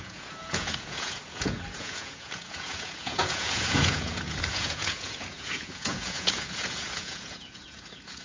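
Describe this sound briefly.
Star apple tree leaves and twigs rustling and crackling as a hand pushes through the branches to pick fruit, with many sharp irregular crackles and snaps.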